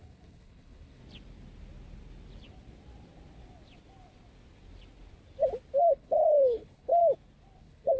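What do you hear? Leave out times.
Spotted dove cooing.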